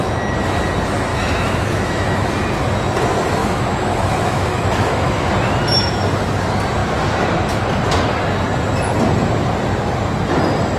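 Steady industrial din of an automated car-body welding line with KUKA robots, with short high squeaks and sharp clicks scattered through it. The loudest is a single sharp click a little past halfway.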